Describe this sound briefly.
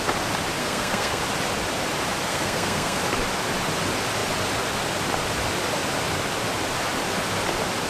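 Mountain stream water rushing over rocks, a steady hiss of flowing water.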